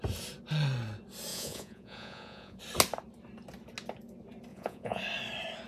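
A series of sharp, hissing breaths and gasps through the mouth from a person whose mouth is burning from an extremely hot chili chip. A single sharp click about three seconds in.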